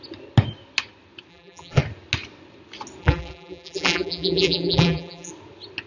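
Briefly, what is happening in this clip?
Volleyball being struck with the hands and forearms and bouncing on concrete.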